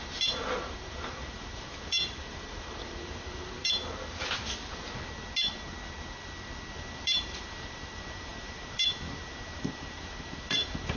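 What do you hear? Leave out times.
Portable battery spot welder beeping.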